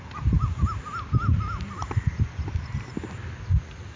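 An animal calling: a quick run of about ten short, high, rising-and-falling notes in the first half, with scattered low thumps, the loudest one near the end.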